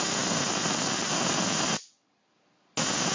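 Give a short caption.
High-voltage arc from a homemade Arduino-driven TV flyback transformer driver, a loud hissing buzz. It comes in two bursts that start and stop suddenly.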